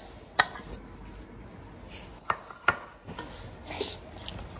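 Cat eating and smacking its lips: about five sharp, wet mouth clicks, spaced irregularly.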